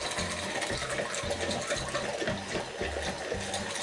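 Hand-held immersion blender running in a plastic jug, whirring as it blends egg yolks with lemon juice into a hollandaise base.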